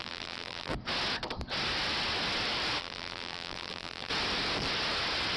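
Loud, steady static hiss from the recording, broken by a few brief dropouts about half a second in and again near the end.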